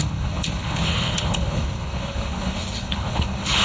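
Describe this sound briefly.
A few sharp metallic clinks and two short scraping, rasping spells as a hand wrench works the bolts on a pump's metal casing, over a steady low rumble.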